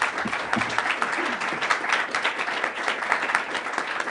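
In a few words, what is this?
applause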